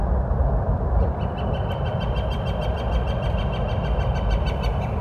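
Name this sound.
animal call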